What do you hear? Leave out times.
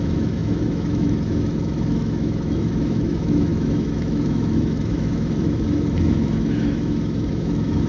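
An engine running steadily at an even pace, heard from inside a car cabin.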